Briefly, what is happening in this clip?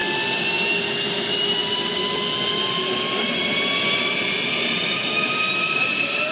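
F-16 fighter's jet engine spooling up on the ground during start-up: a steady rush of engine noise with a high whine rising slowly and steadily in pitch.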